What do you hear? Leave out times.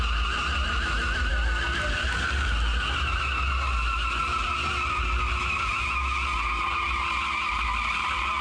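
Chevrolet Silverado pickup doing a burnout.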